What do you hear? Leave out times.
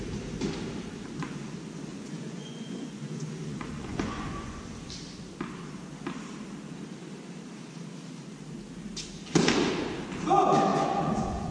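Tennis ball knocks in a large indoor hall.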